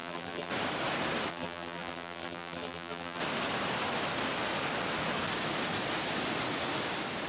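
Glacial meltwater river rushing through white-water rapids over rocks: a steady, full hiss of churning water that starts to fade out near the end.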